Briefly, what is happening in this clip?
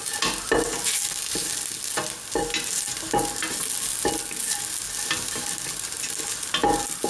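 Diced onion and shallots with fennel seeds sizzling in oil in a stainless steel pan, while a spatula stirs them with frequent sharp clicks and scrapes against the metal.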